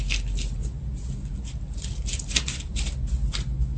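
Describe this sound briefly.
Scissors snipping through paper in irregular runs of quick cuts, with a low steady hum underneath.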